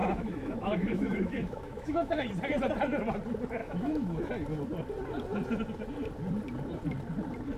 canal, Ginkakuji gardens, Kyoto - water flux
gardens sonority, water flow, drop here and there, people